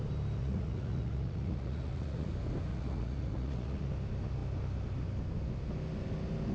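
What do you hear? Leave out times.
KTM Super Duke GT motorcycle's V-twin engine running at road speed, heard close from a camera on the bike with road noise, a steady low drone.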